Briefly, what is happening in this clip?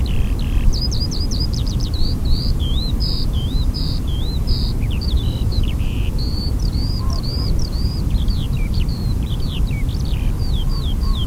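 A songbird singing almost without pause, fast chattering runs of high notes, over a steady low rumble.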